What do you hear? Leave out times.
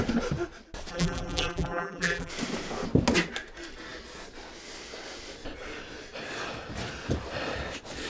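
A man panting, breathing hard after a struggle.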